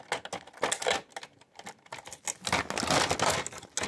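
Plastic parts of a Brother DCP-35C inkjet printer clicking and rattling as the cartridge holder mechanism is wrenched loose by hand, with a dense, loud run of clicks and snaps about two and a half seconds in.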